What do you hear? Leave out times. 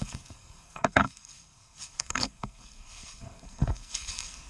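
Footsteps of a hiker on a rocky, leaf-strewn mountain trail, with a few sharp knocks scattered through it.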